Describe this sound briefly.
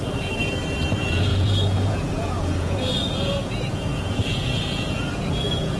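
Motorcycle engines running steadily as a procession of motorbikes rides past, with indistinct voices mixed in.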